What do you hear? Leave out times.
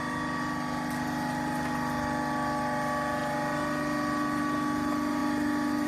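Hydraulic power unit of an HPAC80 horizontal baler running: a steady motor-and-pump hum with a held whine above it, growing slightly louder.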